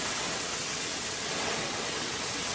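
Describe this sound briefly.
Hand-held cutting torches hissing steadily as they cut through old steel hull plates overhead.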